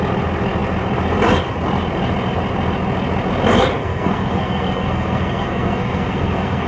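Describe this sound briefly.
Valmet 8150's six-cylinder 6.6-litre Sisu diesel idling steadily while still cold, just after a cold start. Five brief, sharp noises stand out above the idle, the loudest sounds here.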